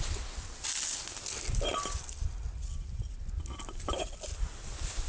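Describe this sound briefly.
Footsteps in slippers on a wooden deck and dry leaves.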